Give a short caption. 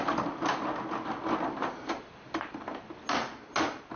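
LEGO Technic plastic gearbox being cranked by hand.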